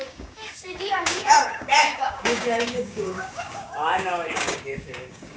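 Children's voices talking and calling out over one another, not forming clear words, with a sharp knock right at the start and a few lighter knocks as gift boxes are handled.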